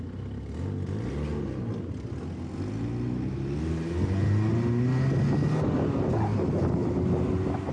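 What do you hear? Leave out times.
Electric motorcycle under way, with wind noise on the microphone.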